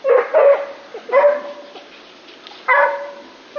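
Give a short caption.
A dog barking over and over in runs of short, high-pitched barks and yips.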